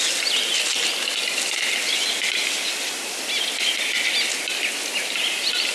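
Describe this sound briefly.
Western capercaillie lek: rapid clicks and scratchy, hissing whetting phrases of displaying cocks.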